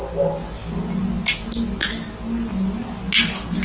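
A handful of faint, sharp clicks as a magnetic USB charging cable and a plastic 4G mobile hotspot are handled and the magnetic plug is fitted to the device, over a faint steady hum.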